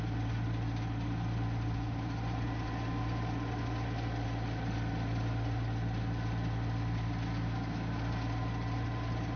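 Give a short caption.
Tractor engine running steadily under load while it tows and drives a round baler through the PTO shaft as the baler picks up grass for bailage.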